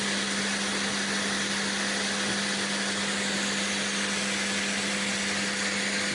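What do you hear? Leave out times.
Canister vacuum cleaner running steadily: a constant motor hum under an even hiss.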